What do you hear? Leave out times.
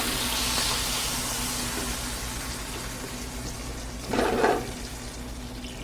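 Pepper-crusted steak searing in a sauté pan as a splash of cognac flames off.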